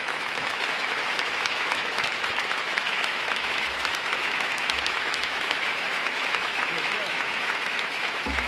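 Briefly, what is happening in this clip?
A large audience applauding: many hands clapping. It starts abruptly and holds at a steady level throughout.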